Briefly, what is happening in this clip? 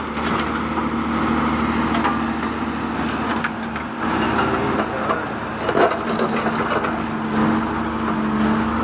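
JCB 3DX backhoe loader's diesel engine running steadily under load as the backhoe arm and bucket work, its low rumble swelling now and then. Several sharp knocks are scattered through it.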